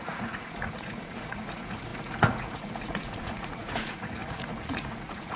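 Pot of fish stew bubbling steadily, with scattered small clicks and one sharper knock about two and a half seconds in.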